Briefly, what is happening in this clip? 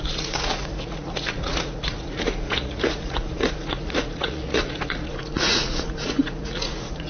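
Close-up eating sounds: crunching bites and chewing of fried chicken tenders and fries dipped in ranch, over a steady low hum.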